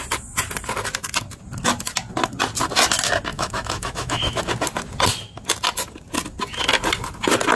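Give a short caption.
Utility knife blade sawing through a thin plastic water bottle: an irregular run of scratchy clicks and crinkles as the plastic is cut and flexed.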